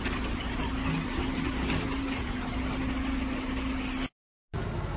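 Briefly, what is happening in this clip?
Heavy diesel machinery running at a rock-loading site, a steady engine drone with some brief rock clatter. After a short cut, a mining dump truck's engine.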